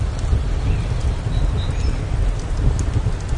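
Steady, gusting wind noise on the microphone beside an outdoor wood fire, with a few faint clicks.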